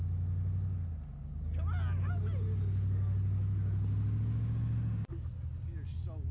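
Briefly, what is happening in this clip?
Dodge Ram 1500 pickup engine run hard as the truck tries to drive out of deep snow.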